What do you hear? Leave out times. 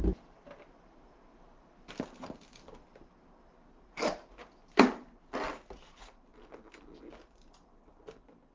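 A few scattered knocks and clicks.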